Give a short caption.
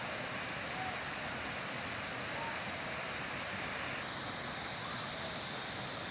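Waterfall: a steady rush of falling water, with crowd voices faintly underneath.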